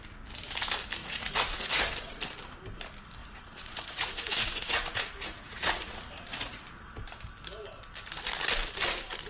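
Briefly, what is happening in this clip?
Foil wrappers of trading-card packs crinkling and tearing as they are opened by hand, in repeated bursts with quieter stretches between.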